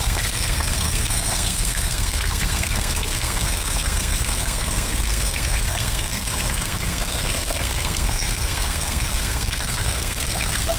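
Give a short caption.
A small creek running, a steady trickling wash of water.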